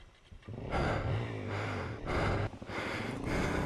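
A rider's heavy breathing close to the microphone after hard exertion: three loud, rushing breaths about a second apart.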